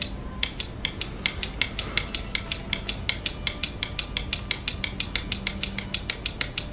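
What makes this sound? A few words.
exposure timer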